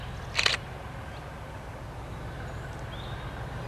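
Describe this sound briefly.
Diesel locomotive approaching under power, its engine a steady low rumble that grows slightly louder.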